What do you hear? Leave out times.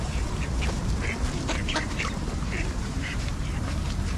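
Ducks quacking in short, irregular calls over a low steady rumble.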